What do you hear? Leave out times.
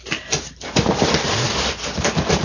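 Cardboard rustling and scraping as a boxed kit is slid out of a cardboard shipping box, with a few sharp knocks and taps from handling the boxes.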